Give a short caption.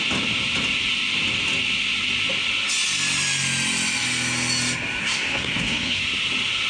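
Electric log saw bench with a 500 mm circular blade, spinning with a steady whine and cutting through firewood logs.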